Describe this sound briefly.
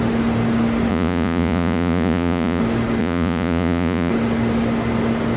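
Studer S33 CNC universal cylindrical grinder running a taper grinding cycle: a steady hum under an even hiss from the spinning wheel and coolant.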